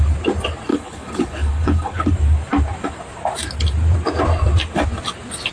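Close-up eating sounds of a person chewing with the mouth closed: an irregular run of wet mouth clicks and lip smacks, with dull low thuds every second or two.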